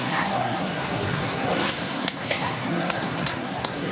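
Steel ladle stirring and scraping through thick chicken gravy in an iron kadai, with the gravy sizzling and several sharp clinks of the ladle against the pan.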